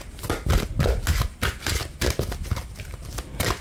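A deck of Energy Oracle Cards being shuffled by hand: an irregular run of short card-on-card slaps and clicks, a few a second.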